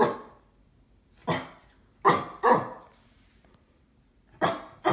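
American cocker spaniel barking suspiciously at an unfamiliar cardboard parcel. There are six short, sharp barks at uneven spacing: a single bark, another, then a quick pair, a pause of nearly two seconds, and another quick pair near the end.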